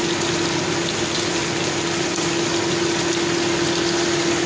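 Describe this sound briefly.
Chicken simmering in soy and fish sauce in a wok over a gas burner: a steady bubbling sizzle with a few faint pops, over a steady low hum.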